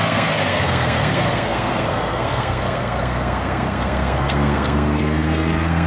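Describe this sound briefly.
Vintage diesel trucks driving past one after another, their engines pulling hard with the pitch shifting through gear changes.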